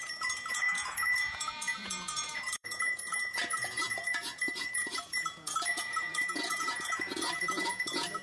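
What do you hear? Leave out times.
A flock of sheep and goats bleating, with many small bells on the animals clinking and ringing.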